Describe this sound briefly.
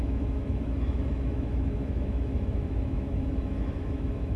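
Steady low rumble of a car on the move.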